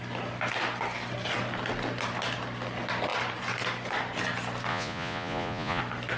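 Plastic and foil toy packaging being torn open and handled: irregular crinkling, crackles and sharp clicks, several sharper snaps scattered through.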